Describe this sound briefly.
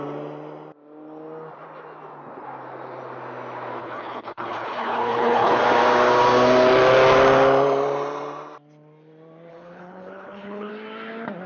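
Hyundai RM19 racing prototype's mid-mounted turbocharged four-cylinder engine under hard acceleration on track. The car comes by loud with its note rising. After a sudden cut, another run builds steadily in pitch and loudness, with a couple of brief jumps in pitch.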